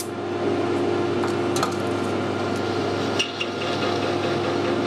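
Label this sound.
lathe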